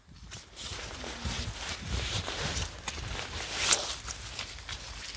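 Horses' hooves on a soft, muddy sand track: faint, dull, irregular thuds as the horses move off.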